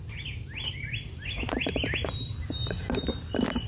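Songbirds chirping: a quick run of short down-slurred chirps, then two held whistled notes. Several sharp clicks cut in, the loudest about three seconds in.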